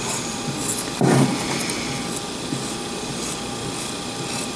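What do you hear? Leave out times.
Skiving knife shaving deer hide stretched over a wooden cone around the eye: a few short scrapes and clicks.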